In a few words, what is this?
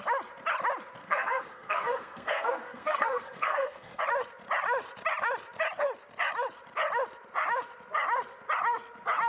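dog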